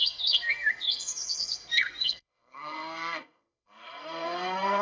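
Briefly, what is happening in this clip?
A quick succession of different animal sounds: bursts of short, high chirps like bird calls, pitched calls with sweeping curves in pitch, and stretches of hiss-like noise in between.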